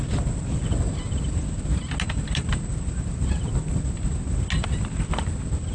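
A few sharp clicks and knocks from an airgun being handled in tall grass, the loudest a little under two and a half seconds in, over a low rumble of wind on the microphone and a thin steady high whine.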